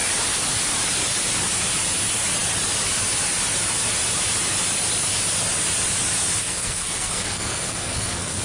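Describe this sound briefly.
CNC profile-cutting torch burning through steel plate: a loud, steady hiss.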